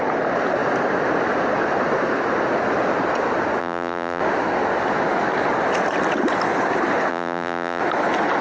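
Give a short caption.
Steady rush of a river running over nearby rapids, with a few brief knocks.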